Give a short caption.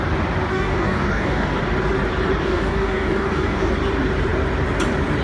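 A yacht's engine running steadily under way, a constant low rumble with a hum, mixed with the rush of wind and water past the hull.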